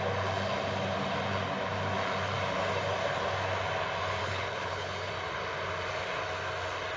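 Twin Pratt & Whitney PT6A turboprop engines of a Beechcraft King Air C90GTx running as it rolls out on the runway after landing. A steady propeller drone with a low beating hum, easing slightly near the end.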